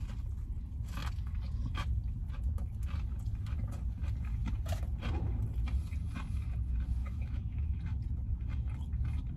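A person biting into a crispy-breaded fried chicken sandwich and chewing it close to the microphone: a run of small irregular crunches and wet mouth clicks over a low steady hum.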